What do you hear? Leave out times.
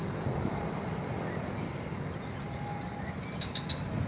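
Insects trilling in one steady, high, finely pulsing note, over a faint low rumble.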